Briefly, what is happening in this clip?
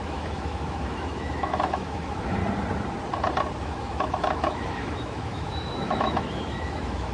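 Pileated woodpecker pecking into a rotting tree stump while digging for wood-boring beetle grubs.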